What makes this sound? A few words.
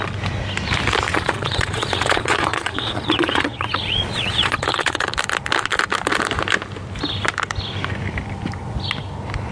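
plastic cell pack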